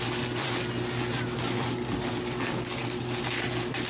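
Black plastic parcel wrapping rustling and crinkling in irregular short bursts as it is handled, with scissors cutting into it near the end, over a steady low hum.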